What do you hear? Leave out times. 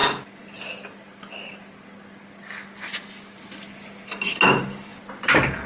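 Metal clinks and knocks from a C-spanner on a lathe's collet chuck and from the collet being handled.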